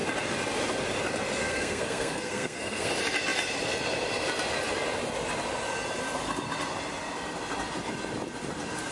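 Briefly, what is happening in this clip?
Double-stack container train of well cars rolling past steadily, wheels clattering over the rail joints.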